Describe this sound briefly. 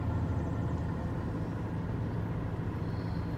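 Steady low hum of idling vehicle engines, with a faint steady tone above it.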